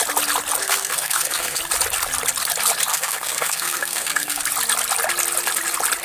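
Hand sloshing and scrubbing a small plastic toy in a basin of soapy, foamy water, a continuous crackly splashing. A simple tune of single held notes plays softly underneath.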